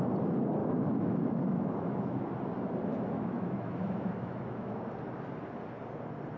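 Airbus A320-214 airliner's twin CFM56 jet engines at takeoff power, a broad steady roar that is loudest at first and slowly fades as the aircraft climbs away.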